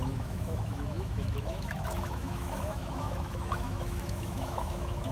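Swimming-pool water trickling and lapping steadily along the pool's edge, with a faint steady hum joining about two seconds in.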